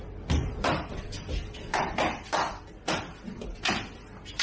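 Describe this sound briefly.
Sticks clacking against each other and on protective gear during a single-stick sparring exchange: a quick, irregular run of about a dozen sharp knocks.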